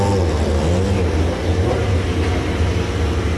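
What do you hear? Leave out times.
An engine running with a deep, steady rumble, its pitch holding.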